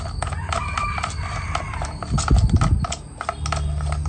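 Plastic clicks and rattles as the engine shroud of a Shindaiwa S231 backpack pruner is handled and pried open, with a dull thump about two and a half seconds in. A rooster crows in the background.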